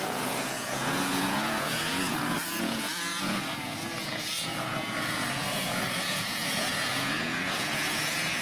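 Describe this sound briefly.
Several enduro dirt bike engines revving hard, their pitch rising and falling as the riders accelerate and shift.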